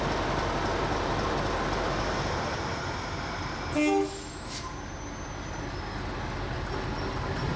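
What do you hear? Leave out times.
English Electric-built Di-class diesel-electric locomotive's diesel engine running steadily.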